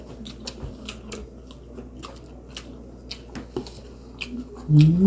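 Light clicks and scrapes of a metal spoon against a plastic plate while people eat a meal. Near the end comes a short, louder rising hum-like vocal sound.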